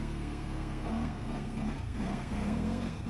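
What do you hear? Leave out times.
A CF Moto 520L ATV's single-cylinder engine running under load on a climb, its pitch rising and falling again and again as the throttle is worked on and off, with some knocks and rattles from the machine.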